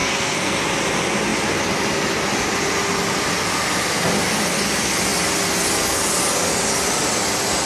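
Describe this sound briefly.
CNC diamond-wheel edge grinder for automotive glass running, its spindle grinding the edge of a glass sheet: a steady loud grinding noise with a few faint humming tones underneath.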